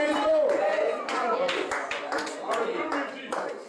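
Steady rhythmic hand clapping, about three claps a second, under a man's voice speaking and calling out through a microphone, with a long held note in the first second.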